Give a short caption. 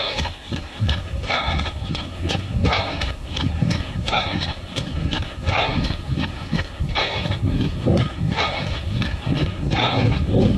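A runner's footsteps on a path in a steady, even rhythm, picked up by a body-worn action camera, over a low rumble.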